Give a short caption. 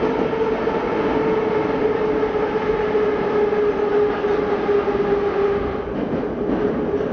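An 81-717.5 metro car running through a tunnel, heard from inside the car: wheel and track rumble with a steady whine from the traction drive. The whine sinks slightly in pitch.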